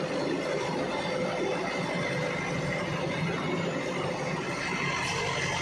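Backhoe loader's diesel engine running steadily at work, a continuous heavy mechanical rumble with a faint steady whine over it.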